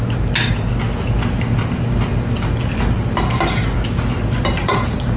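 Utensils scraping and clicking against a bowl while food is picked up and eaten, with a few sharp clicks, over a steady low hum.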